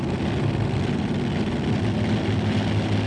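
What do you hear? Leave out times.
Multi-engine modified pulling tractor's engines running at the line.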